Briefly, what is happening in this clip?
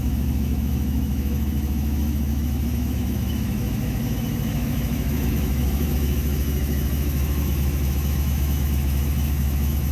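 A vehicle engine idling with a steady low rumble.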